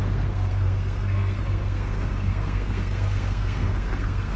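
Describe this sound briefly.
Boat motor running steadily, a constant low hum, with wind buffeting the microphone and water washing along the hull.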